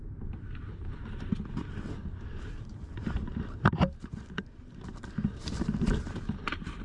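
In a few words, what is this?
movement noise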